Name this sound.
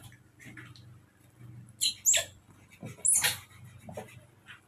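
monkey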